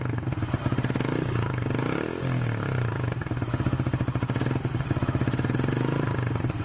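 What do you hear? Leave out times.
Yamaha YBR 125's air-cooled single-cylinder four-stroke engine idling steadily through a Leo Vince aftermarket silencer.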